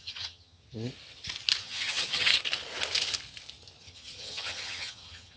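Coffee branches and leaves rustling and dry leaf litter crackling underfoot as someone lets go of a branch and moves off through the coffee bushes, in a loud spell of crackling from about one and a half to three and a half seconds in and a shorter one about four and a half seconds in.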